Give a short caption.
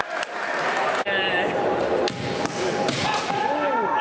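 Kendo fencing.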